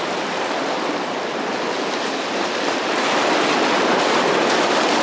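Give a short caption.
Waves breaking and surf washing through an ocean inlet, with wind on the microphone.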